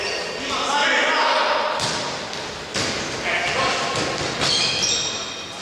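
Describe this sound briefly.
Futsal ball repeatedly kicked and bouncing on a wooden gym floor in an echoing hall, with many short high shoe squeaks and players calling out.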